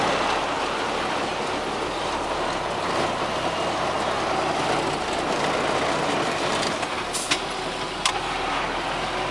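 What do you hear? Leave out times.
Tractor engine and road noise heard from inside the cab while driving.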